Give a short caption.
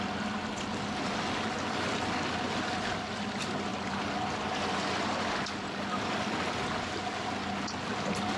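Fishing boat's engine humming steadily, under the wash of the sea and wind noise, with a few short knocks.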